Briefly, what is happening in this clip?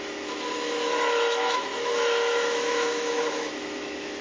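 Wood lathe running steadily while a turning tool cuts a spinning plum-wood letter-opener blank.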